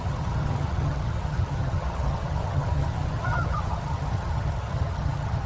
Moorlinse, Berlin Buch - near the pond, ambience
01:19 Moorlinse, Berlin Buch